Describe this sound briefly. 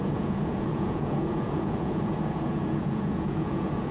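Tram running at steady speed, heard from inside the car: a steady hum of several held tones over the rumble of wheels on the rails, with a few faint clicks.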